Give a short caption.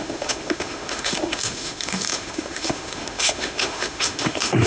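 Close-miked eating: two people biting and chewing tandoori chicken, a steady irregular run of wet mouth clicks and smacks.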